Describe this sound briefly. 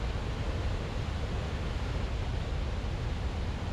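Athirappilly Falls in heavy flow: a loud, steady rush of falling water with a heavy low rumble.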